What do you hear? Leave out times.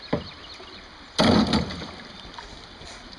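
Creek water sloshing and splashing as steel traps are swished to rinse off the mud.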